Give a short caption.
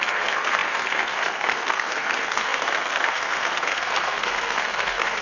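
Audience applauding steadily: a dense crowd of hand claps.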